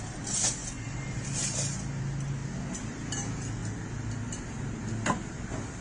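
A few light clinks and knocks of tableware as a ceramic bowl is set onto a plastic saucer and metal spoons go into it, the sharpest clink about four and a half seconds in, over a steady low hum.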